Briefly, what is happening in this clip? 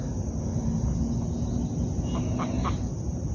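Outdoor ambience: a steady low rumble on the microphone under a steady high insect drone.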